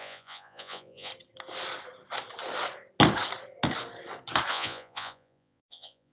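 Irregular rustling and crunching handling noises close to the microphone, a string of short bursts with the loudest about three seconds in, dying away after about five seconds.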